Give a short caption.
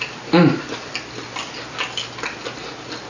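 A person eating barbecued ribs up close: scattered wet lip smacks and finger-licking clicks.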